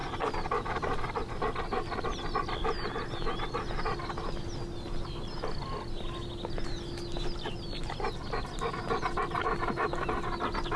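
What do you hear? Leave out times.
A golden retriever panting in long rhythmic spells, with birds chirping and a steady hum underneath.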